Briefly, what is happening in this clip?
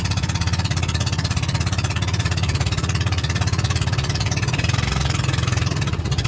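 Engine of a motorized outrigger boat (bangka) running steadily as the boat moves through the water, a loud, even, low drone with a fast pulse.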